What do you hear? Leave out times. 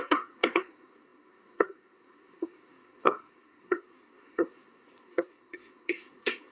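Spatula scraping thick beer-bread batter out of a mixing bowl into a loaf pan: irregular short scrapes and taps against the bowl.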